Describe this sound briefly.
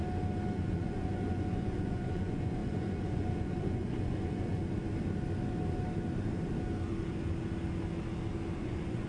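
Boeing 777 cabin noise in the climb just after takeoff: a steady rush of jet engine and airflow noise, with a few steady humming engine tones over it.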